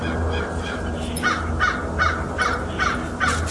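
An animal calling six times in a quick, even series of short pitched calls, about two and a half a second, faint over a steady low hum.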